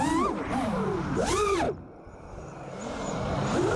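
Motors and propellers of a 6S ImpulseRC Alien 5-inch FPV quadcopter with 1700KV motors, heard from its onboard camera: a whine that swoops up and down in pitch with quick throttle punches. About halfway through it drops off sharply as the throttle is cut, then climbs again near the end, over a steady rush of wind on the microphone.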